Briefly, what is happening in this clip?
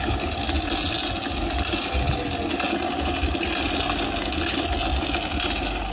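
A homemade goped pushed by hand with its engine off: small wheels rolling over rough concrete with a steady rumble, and frequent clicks and rattles from the frame and loose parts.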